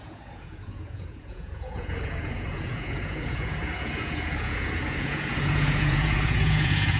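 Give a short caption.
Road traffic.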